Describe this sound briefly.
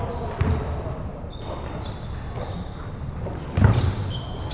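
A basketball bouncing on a wooden court in a large sports hall, in irregular thumps, with players' voices calling out between them.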